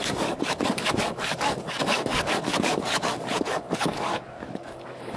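Small hand saw cutting through a dead, fallen branch in quick back-and-forth strokes. The strokes pause briefly about four seconds in, then start again near the end.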